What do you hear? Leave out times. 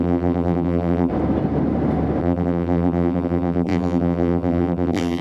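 Steady cabin noise of a Boeing 737-800 airliner in flight: a constant low rush of engines and airflow.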